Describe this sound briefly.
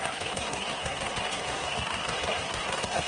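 Single-cylinder diesel engine of a two-wheel hand tractor running steadily under load while tilling a rice field, a fast, even chugging.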